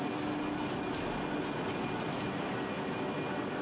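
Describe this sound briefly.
Train running.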